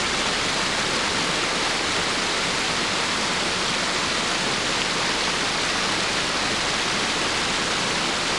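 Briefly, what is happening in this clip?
Small stream of orange-stained water pouring out of an opening in a bank and splashing down over rocks: a steady rushing hiss.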